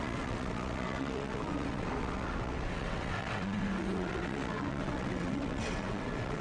成功市場, Sanchong Dist., New Taipei City - In the market
walking In the market, Traffic Sound
Zoom H4n +Rode NT4
New Taipei City, Taiwan, 13 February 2012, ~14:00